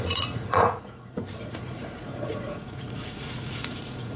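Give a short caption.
Kitchenware clattering.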